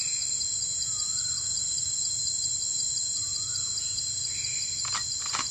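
Nature ambience: insects such as crickets chirring steadily and high, with birds giving short rising chirps every second or two. Two sharp clicks sound about five seconds in.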